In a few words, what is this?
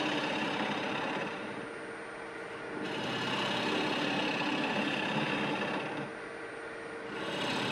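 wood lathe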